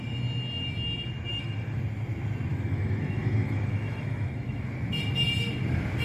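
Steady low background rumble, with faint high-pitched tones that come and go, clearest near the start and again from about five and a half seconds in.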